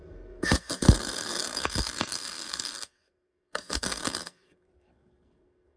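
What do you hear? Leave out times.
MIG welding on the car's steel inner sill.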